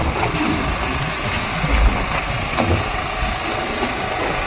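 A fishing boat's engine running steadily, with a few short knocks and clicks over it and one louder low thump partway through.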